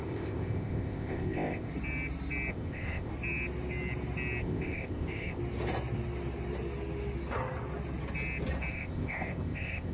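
JCB 530 telehandler's diesel engine running under load, with its reversing alarm beeping about three times a second. The beeping stops for a few seconds midway, then starts again. A few sharp knocks cut through the engine noise.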